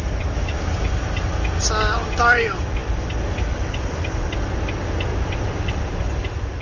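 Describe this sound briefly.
Steady low rumble inside a Volvo semi-truck's cab at highway speed: the diesel engine and road noise, with a few short stretches of talking over it.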